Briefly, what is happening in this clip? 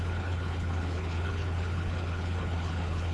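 Case CS150 tractor engine running steadily under load while pulling a power harrow and seed drill combination, heard from inside the cab. A thin, steady high whine sits above the low engine note.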